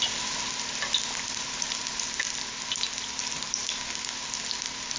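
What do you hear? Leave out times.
Batter-coated squash blossoms frying in hot oil in a cast-iron skillet: a steady sizzle full of small crackles and pops.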